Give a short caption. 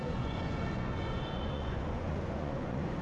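Riding through busy city traffic on a motorcycle: steady wind and engine noise, with other vehicles' horns honking several times.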